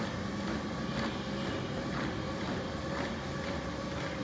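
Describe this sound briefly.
Motorized treadmill running at brisk-walking pace: a steady motor hum and whine under the moving belt.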